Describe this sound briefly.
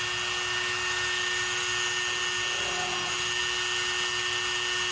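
Dremel rotary tool running through its flex-shaft hand piece, a rubber polishing tip grinding down epoxy-filled rivet heads on aluminum skin.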